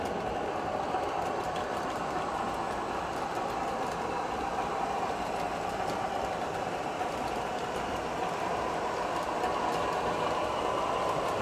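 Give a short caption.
O gauge model trains running on three-rail track: wheels rolling with a steady diesel engine sound from a locomotive's onboard sound system.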